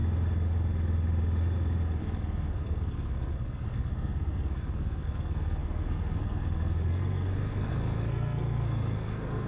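Side-by-side UTV engine running under way, heard from inside the cab. Its pitch drops about one and a half seconds in and climbs again near the end as the engine speed changes.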